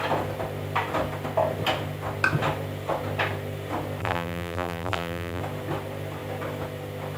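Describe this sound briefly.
Candy front-loading washing machine tumbling its wash: a steady motor hum with many small clicks and knocks from the load turning in the water-filled drum.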